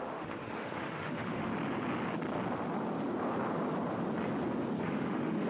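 Dynamite blast in rock, heard as a sustained rumbling roar with a few sharp crackles, growing slightly louder toward the end.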